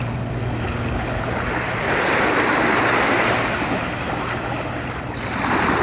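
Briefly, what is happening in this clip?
Small waves lapping onto a sandy beach.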